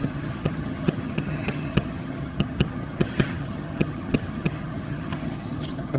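Light stylus taps and clicks on a drawing tablet while handwriting, irregular and a few per second, over a faint steady hiss.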